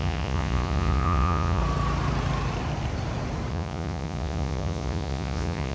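Steady rushing noise of the Bagmati river in flood, high and muddy, mixed with road traffic. A vehicle passes about half a second in, with a low rumble and a faint whine.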